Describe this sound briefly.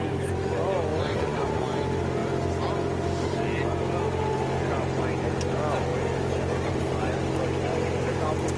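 A steady, unchanging low mechanical drone, like a running engine, with people's voices faintly over it.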